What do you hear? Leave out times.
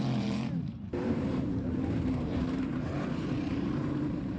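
Mega trucks' big engines revving up and down as they drive through a mud pit, the pitch climbing and dropping again and again.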